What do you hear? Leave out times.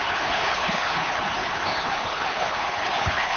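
A basketball being dribbled on a hardwood court amid the steady noise of a large arena crowd.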